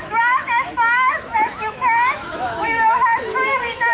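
Young children's high-pitched voices talking and calling out, one after another, without a break.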